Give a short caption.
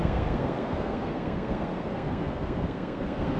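River water rushing steadily.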